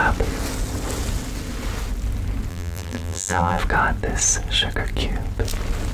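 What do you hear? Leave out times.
Bubble-bath foam being rubbed and pressed between hands close to the microphone, its bubbles popping softly.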